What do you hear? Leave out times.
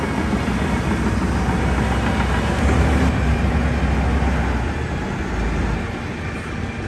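Heavy diesel earthmoving machinery (dump truck or bulldozer) running with a steady engine note.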